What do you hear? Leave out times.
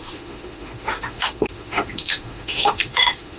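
Close-miked chewing and mouth smacks of a person eating, a run of short, irregular clicks and wet mouth sounds.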